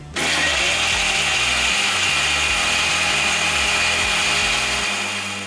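Electric mixer grinder blending tomatoes, coriander leaves and cashew nuts into a paste. The motor starts abruptly about half a second in, runs steadily, and fades as it winds down near the end.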